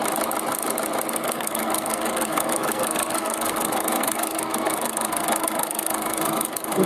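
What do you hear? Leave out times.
Milling machine running with a steady hum.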